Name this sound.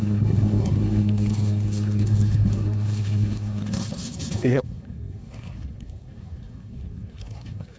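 motor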